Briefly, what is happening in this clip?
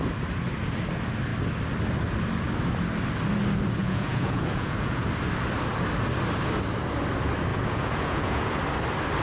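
Street traffic heard from a bicycle in city traffic.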